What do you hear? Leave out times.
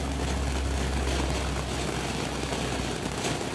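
FP4712 Colosseo ground fountain firework spraying sparks: a steady rushing hiss with a low rumble beneath it, and a few crackles.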